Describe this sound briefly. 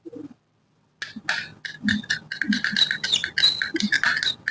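Wires and a plastic wall switch being handled at a flush switch box: scratchy rustles and clicks of cable insulation and plastic as the wires are tucked in and the switch is held against the box.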